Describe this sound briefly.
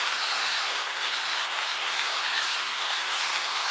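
Motorcycle pulling away from a standstill.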